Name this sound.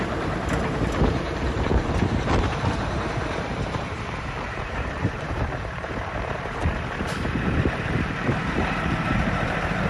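truck engine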